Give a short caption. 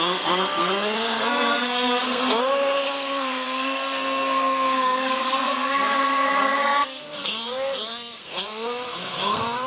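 The 30.5cc two-stroke petrol engine of a 1/5th-scale radio-controlled desert trophy truck, revving up and easing off over and over as it laps and corners.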